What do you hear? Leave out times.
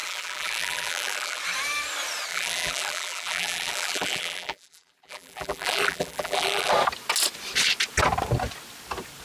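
Woodworking power tools in turn.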